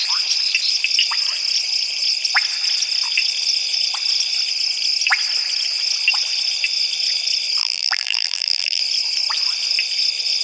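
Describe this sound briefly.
A frog and insect chorus. A steady high-pitched insect trill runs throughout.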